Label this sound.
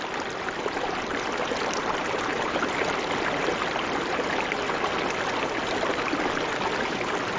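water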